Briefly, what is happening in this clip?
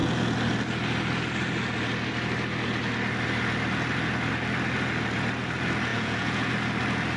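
Sonalika DI-50 RX tractor's diesel engine running steadily as the tractor drives.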